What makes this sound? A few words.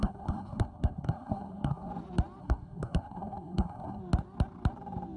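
motorcycle engine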